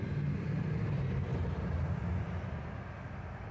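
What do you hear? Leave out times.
Road traffic crossing.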